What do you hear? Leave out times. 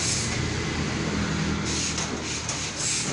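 Hose-fed steam irons hissing in short, irregular bursts as steam is let out onto the cloth.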